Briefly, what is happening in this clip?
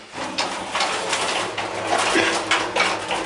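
Passenger lift's automatic sliding doors closing: a few sharp clicks.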